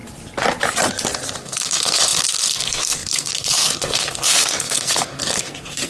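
Trading card pack wrapper being torn open and crinkled by hand. A few light handling clicks come first, then dense crinkling from about one and a half to five and a half seconds in.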